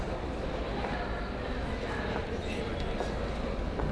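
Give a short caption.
A loud, steady low rumble with indistinct voices behind it and a few scattered knocks.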